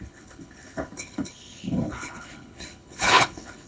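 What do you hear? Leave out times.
Thin parcel string being pulled through punched holes in a leather grip wrap on a wooden handle: faint rubbing and rustling of cord on leather.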